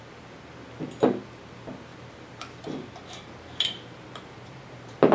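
Handling noise from a rubber high-power single-pole connector with a metal locking hasp: a few separate knocks and light clinks, the loudest knock near the end as it is set down on a table.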